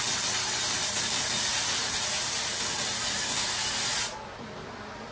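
Wire-feed welder arc crackling and sizzling steadily as a bead is laid on a steel Ford 9-inch axle housing, cutting off about four seconds in.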